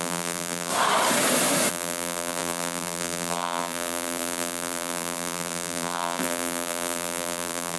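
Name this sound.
rowing machine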